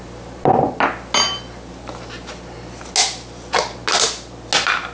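Three knocks and clinks of a metal measuring spoon against a glass mason jar, the last one ringing briefly, then four short snaps as the lid of a plastic tub is pried off.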